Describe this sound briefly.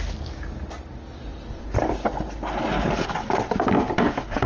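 Hands handling trading cards, plastic card holders and cardboard card boxes on a table: scattered sharp clicks and knocks.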